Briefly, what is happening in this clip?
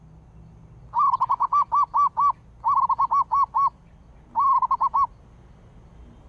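Zebra dove calling: bouts of rapid, stuttering cooing notes, each bout made of about four short phrases, the first the longest.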